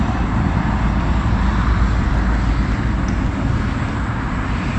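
Steady low rumble with a hiss above it, outdoor background noise with no distinct event standing out.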